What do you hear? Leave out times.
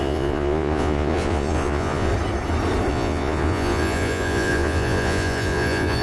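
CSX diesel freight train passing.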